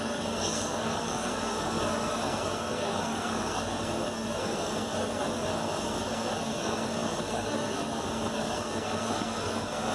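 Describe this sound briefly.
Omniturn CNC lathe running its cycle, with a steady hum from the spindle and machine.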